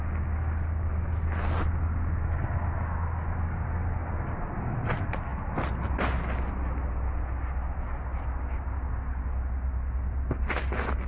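Pequi fruit and a white woven plastic sack handled at close range: a few brief rustles and clicks, with the sharpest just past the middle and a pair near the end. Under them runs a steady low rumble.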